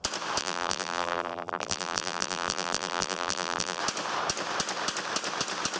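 A 9mm AR-pattern short-barreled rifle fired semi-automatically without a suppressor: three spaced shots, a short pause of about a second, then a fast string of shots at about four a second, each followed by a long echo.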